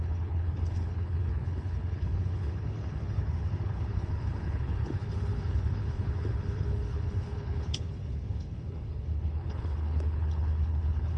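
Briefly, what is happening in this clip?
Vehicle driving on a snow-packed road, heard from inside the cabin.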